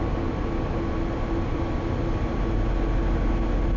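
Low, steady background hiss with a faint hum and a thin steady tone: the room tone of a desk microphone, with no distinct sound event.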